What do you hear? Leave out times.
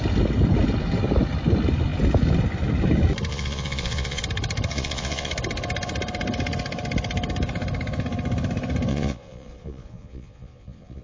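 Single-cylinder diesel engines of two-wheel walking tractors running under load as they pull loaded trailers through mud.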